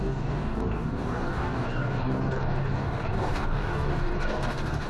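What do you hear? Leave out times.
City bus engine heard from inside the cabin, running as the bus drives along, its pitch rising and falling with the driving. Road noise and light interior rattles run with it, growing louder over the stretch.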